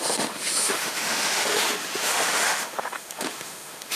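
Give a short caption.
Close-up chewing of crunchy breaded schnitzel and fries.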